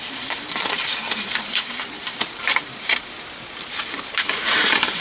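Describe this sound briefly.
Folded paper slip rustling and crinkling as it is unfolded by hand: scattered light crackles.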